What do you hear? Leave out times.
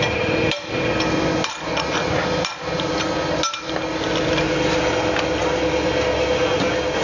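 Hammer blows on a steel driver seating a valve seat insert into a truck cylinder head.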